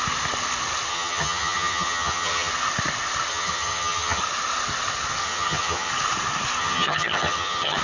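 Steady rush of a creek running high after rain. Near the end, two brief bursts of sharp clattering knocks cut in loudly over it.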